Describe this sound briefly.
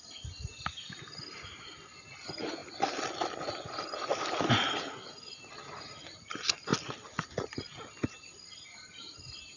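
A chorus of insects: one continuous high whine.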